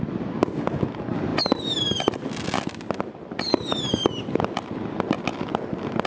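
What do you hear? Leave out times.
Firework cake firing: a rapid run of sharp cracks and pops.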